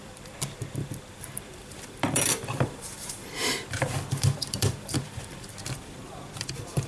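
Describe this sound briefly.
Scattered small clicks, taps and rustles of fingers and tweezers on an opened smartphone's circuit board and plastic parts as they are pressed down and fitted back together.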